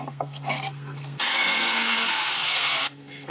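Ryobi sliding miter saw cutting through a wooden board: a loud burst of about a second and a half midway through, its whine falling in pitch. Light knocks from handling the board come before and after it.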